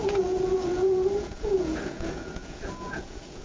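A drawn-out, voice-like tone that slides down in pitch and holds for about a second and a half, then a second, shorter downward slide.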